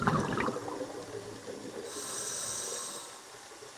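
Scuba diver breathing through a regulator underwater: a gurgling rush of exhaled bubbles in the first second, then the steady hiss of an inhale from about two seconds in, lasting just over a second.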